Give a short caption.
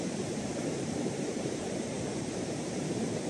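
Steady wash of sea surf breaking along an open sandy beach.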